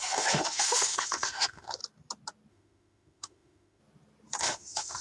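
Paper pages of a picture book rustling as the book is handled and held up, followed by a few light clicks and taps, then a second, shorter rustle near the end.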